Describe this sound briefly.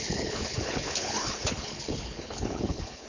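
Construction-site sound: a steady engine hum.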